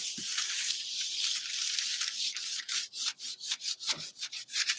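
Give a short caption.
Hands rubbing back and forth over a sheet of paper laid on an inked gel printing plate, burnishing it to pull a print.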